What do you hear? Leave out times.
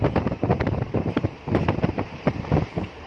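Wind buffeting the phone's microphone at the open window of a moving train, a rough, irregular crackling rush with constant gusty pops and no steady rhythm.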